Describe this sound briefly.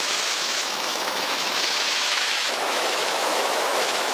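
FPV racing quadcopter diving, its propellers and the rushing air making a steady, dense, crackling hiss on the onboard camera's microphone.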